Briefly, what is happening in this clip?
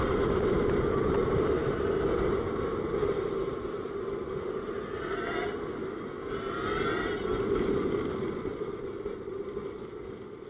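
On-board sound of a DevBot electric race car at speed: the electric drivetrain's whine rises and falls as the car accelerates and brakes through the corners, over a steady tyre and road rumble.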